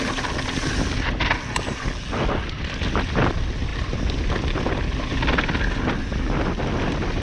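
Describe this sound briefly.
Wind buffeting the microphone of a camera on a mountain bike riding fast down a rocky gravel trail, with tyres crunching over loose stones and the bike rattling in frequent sharp clicks and knocks.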